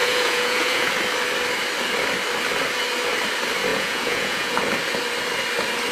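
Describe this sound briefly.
Electric hand mixer running steadily, its beaters whisking a batter of eggs, sugar, oil and powdered milk.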